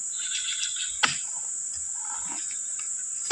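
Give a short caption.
Insects buzzing steadily at a high pitch.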